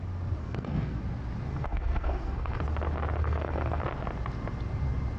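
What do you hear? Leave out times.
Aerial fireworks shells bursting in quick succession: deep booms under a rapid crackle of popping stars.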